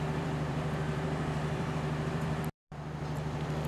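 Steady low hum of an idling diesel engine on a passenger train standing at the platform. It drops out briefly about two and a half seconds in, where the recording is cut, then carries on.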